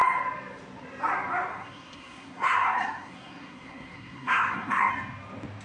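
Border Collie puppies whining and yipping: four short, high-pitched cries about a second or two apart, over a low steady hum.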